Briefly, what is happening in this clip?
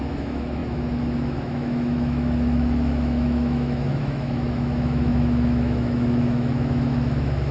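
Steady low hum over a faint hiss.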